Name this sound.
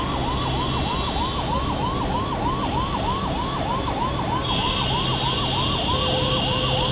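siren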